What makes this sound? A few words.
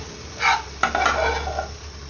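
spatula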